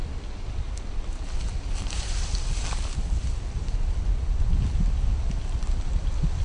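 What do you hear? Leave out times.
Wind buffeting the microphone, a steady low rumble throughout, with several short rustling bursts scattered through it.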